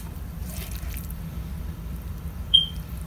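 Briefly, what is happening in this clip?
Two sharp clicks in quick succession.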